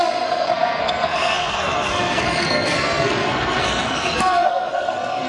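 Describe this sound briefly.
Flypower Cakra badminton racket, strung at 29 lb, striking a shuttlecock in a rally: a few sharp hits that echo in a large hall, over the steady sound of voices.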